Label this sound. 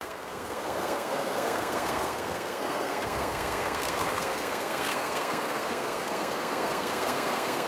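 river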